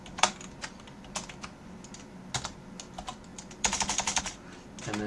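Computer keyboard being typed on: scattered single keystrokes, then a quick run of keystrokes about three and a half seconds in.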